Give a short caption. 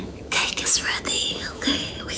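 A woman whispering in short, breathy bursts.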